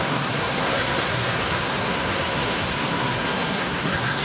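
Steady rush of river water over a small cascade: an even, unbroken hiss.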